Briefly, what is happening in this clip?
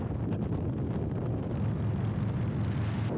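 Harley-Davidson V-twin motorcycle running at road speed, the engine's steady low drone under heavy wind rush on the camera microphone.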